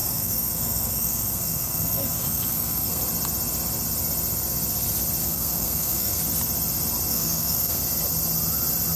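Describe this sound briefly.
Steady, high-pitched drone of a summer cicada chorus, over a constant low rumble.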